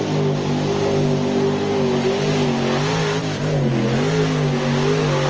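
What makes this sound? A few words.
truck engine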